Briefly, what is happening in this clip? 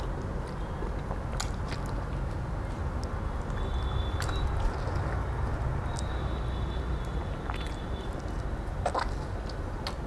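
A person eating mango pulp by hand.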